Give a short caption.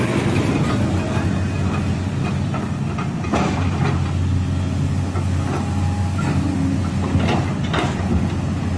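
LiuGong crawler excavator at work: its diesel engine runs steadily with a low hum, while the bucket scrapes and drags soil, with scattered scrapes and knocks from earth and debris.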